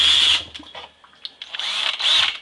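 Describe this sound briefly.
Electric drill running on high, stirring thick corn mash with a mixing paddle in a plastic barrel. Its steady whine dips briefly a few times.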